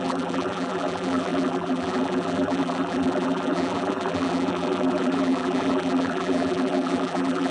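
12x36 Precision Matthews metal lathe running steadily: spindle turning and power feed engaged as the parting blade feeds toward the cut, a constant machine hum.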